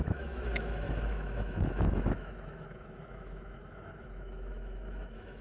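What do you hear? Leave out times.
Stihl FS 460 clearing saw's two-stroke engine, revved in short throttle bursts while clearing saplings.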